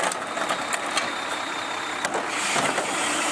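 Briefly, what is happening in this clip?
Engine of a Wittke Express manual side-load garbage truck running steadily as the truck works a curbside recycling stop.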